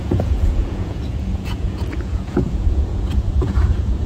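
Footsteps on wooden stair treads: scattered light knocks and scuffs at an uneven pace over a low steady rumble.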